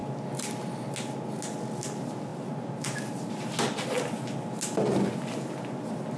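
Gloved hands handling a slab of hard candy on a work table: scattered light clicks and taps, with one louder knock about four and a half seconds in, over a steady low hum.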